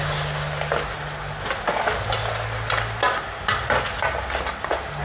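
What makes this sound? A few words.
ladle stirring pot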